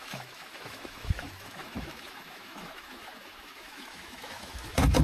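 Kayak paddling: water trickling and lapping around the plastic hull, with a few light knocks. About four and a half seconds in comes a louder bump as the kayak's bow runs into the glacier ice.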